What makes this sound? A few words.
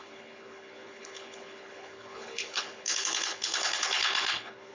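power drill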